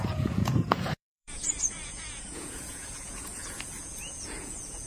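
Rustling with a few clicks for about a second, then a brief dropout. After it comes a steady high-pitched insect drone with scattered short bird chirps.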